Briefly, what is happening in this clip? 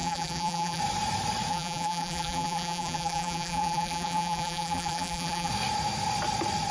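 Handheld rotary carving tool running steadily with a constant whine, its small burr cutting a pattern of round holes into a wood carving.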